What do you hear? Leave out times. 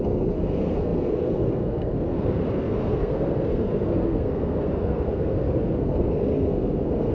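Wind rushing hard over the microphone of a pole-held camera during a tandem paraglider flight, a loud, steady buffeting.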